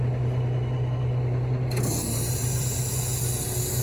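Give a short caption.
Tractor-trailer engine idling steadily.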